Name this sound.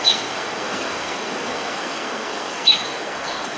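robin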